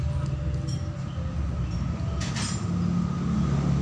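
A steady low mechanical hum, with a short metallic clink about two and a half seconds in as the spark plugs are handled.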